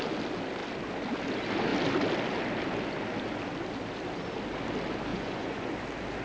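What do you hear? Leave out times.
Surf washing against a rocky shore, rising and falling.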